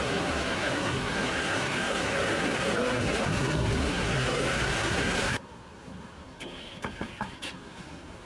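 A diesel van's engine and tyres passing close by on a street, swelling to its loudest about three and a half seconds in. The sound cuts off abruptly near the end, leaving a quiet background with a few light clicks.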